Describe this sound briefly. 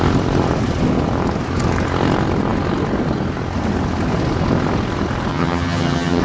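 Propeller warbirds' piston engines running as they taxi.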